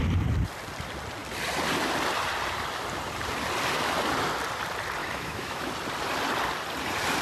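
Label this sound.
sea waves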